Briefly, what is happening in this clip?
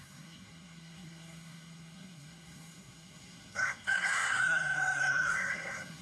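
Chickens calling.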